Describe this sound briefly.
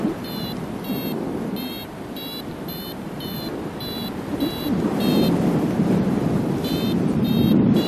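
Paragliding variometer sounding its climb tone.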